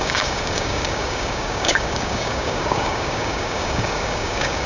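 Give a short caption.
Split wooden kindling sticks clacking and knocking together as they are handled and stacked onto a log to build a fire lay: a scattering of short, sharp wooden clicks.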